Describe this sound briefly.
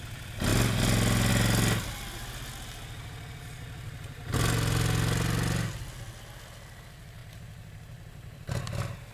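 Police motorcycle engine running at low speed.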